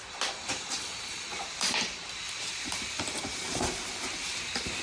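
A YouTube Silver Play Button's delivery box being opened by hand: faint rustling with scattered knocks and scrapes, the loudest about two seconds in and again near four seconds in.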